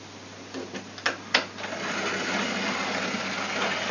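Model railway locomotive, a green GWR pannier tank, setting off with its coach: a few sharp clicks about a second in, then a steady small-motor hum with wheels running on the track from about two seconds on.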